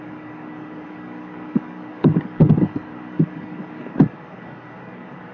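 Several separate sharp clicks of computer keys and a mouse button being pressed while a search is typed, a cluster of them a little before the middle and a last one after it, over a steady low hum.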